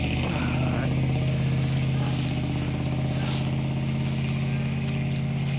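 Pickup truck engine idling steadily close by, a constant low drone. Faint rustling of brush as a deer carcass is dragged out of a ditch.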